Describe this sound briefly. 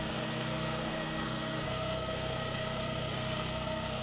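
Fire-service engine running steadily at a constant speed, a continuous drone with a steady whine over it.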